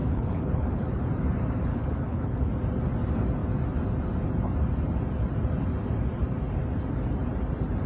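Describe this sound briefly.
Steady road and engine noise heard inside a moving car: an even rumble of tyres and wind with a faint steady hum running under it.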